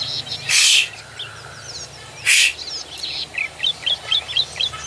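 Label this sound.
bird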